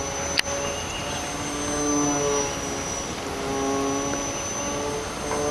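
Radio-controlled model airplane's motor and propeller humming as the plane flies overhead, the pitch drifting gently up and down. A few sharp clicks near the start and another about half a second in.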